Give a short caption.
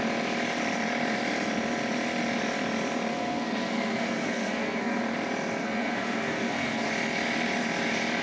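A metal-casting furnace with its burner and blower running steadily.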